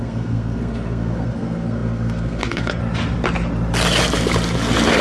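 Bubble wrap rustling and crinkling as a hand works through it, for about a second near the end, after a few light clicks of packaging being handled about halfway through. A steady low hum runs underneath.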